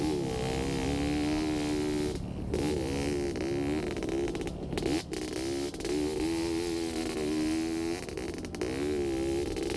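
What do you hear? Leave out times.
Dirt bike engine under way on a rough trail, its pitch rising and falling over and over as the throttle opens and closes, with a constant rushing noise over it.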